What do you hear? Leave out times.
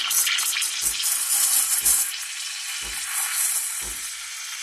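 DeLonghi Dedica EC685 steam wand purging with a short blast of steam into an empty metal jug.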